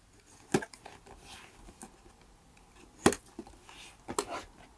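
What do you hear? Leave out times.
A cardboard figure box being opened and unpacked by hand: scattered taps and scrapes of the cardboard flaps and insert.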